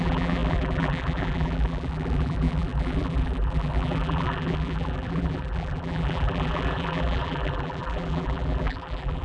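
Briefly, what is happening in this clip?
Wind rushing over the microphone and skis sliding on snow during a ski run.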